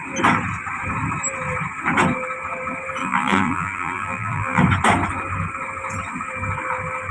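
Diesel engines of a JCB 3DX backhoe loader and a tractor running steadily, with a faint wavering whine. About six sharp metallic clanks come at irregular intervals as the loader bucket and its linkage work the soil.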